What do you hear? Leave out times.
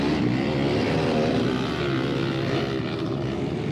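Dirt bike engines revving as motocross bikes race along a muddy track, the pitch rising and falling with the throttle.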